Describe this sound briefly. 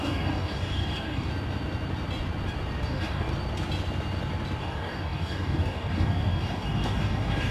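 Diesel locomotives rolling slowly past, their engines running with a steady low drone.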